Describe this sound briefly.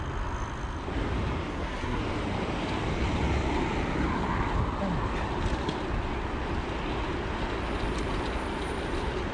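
Steady wind and road rumble from a gravel bike riding along town streets, picked up by a handlebar-mounted action camera, with passing car traffic.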